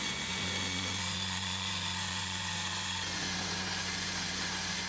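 Makita cordless drill spinning a wire cup brush against weathered wooden boards: a steady motor hum under a scratchy scouring hiss as the brush strips the old grey surface off the wood.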